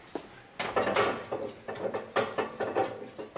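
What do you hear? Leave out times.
Cast-iron screw press being unscrewed by its handwheel to release a pack of wet paper sheets and felts.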